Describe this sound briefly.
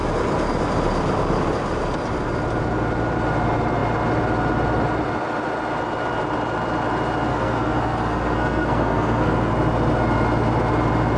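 BvL vertical feed mixer wagon running, its auger breaking up a bale in the tub: a loud, steady mechanical rumble.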